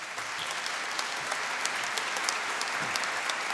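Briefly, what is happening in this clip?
Audience applauding.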